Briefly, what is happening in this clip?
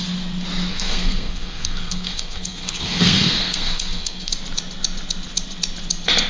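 Hairdressing scissors point-cutting into the ends of dry hair, a long run of quick, small snips with a few louder rustles, over a steady low hum.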